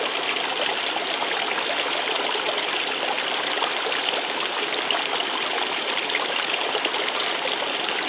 Dagneux, Ruisseau / Creek Chemin des Irandes.
Dagneux, France, 16 September 2006